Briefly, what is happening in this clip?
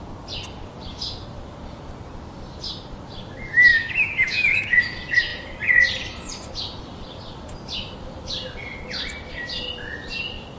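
Birds chirping.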